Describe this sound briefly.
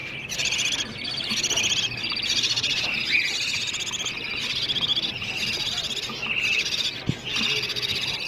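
Budgerigars chattering and chirping nonstop, a dense run of quick high chirps.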